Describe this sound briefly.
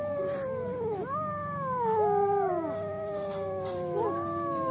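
Several kittens meowing at once: overlapping high cries that each fall in pitch, one after another.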